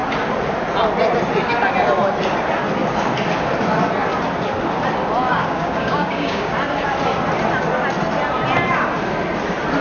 Fruits and vegetables wholesale market
Sony Hi-MD MZ-RH1 +Sony ECM-MS907
8 March 2012, 06:02